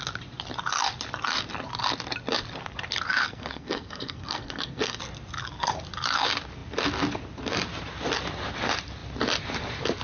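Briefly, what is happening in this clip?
A person chewing roasted pig head (lechon) meat and skin close to the microphone: irregular crunches and wet chewing.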